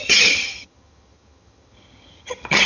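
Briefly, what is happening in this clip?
A person's hayfever sneezing fit.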